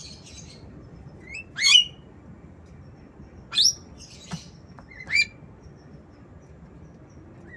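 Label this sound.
myna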